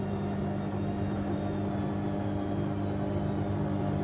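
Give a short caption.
Panasonic front-loading washing machine's drum motor turning a near-full load of laundry, with a steady hum.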